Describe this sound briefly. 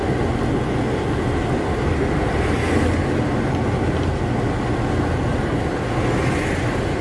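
A truck driving steadily.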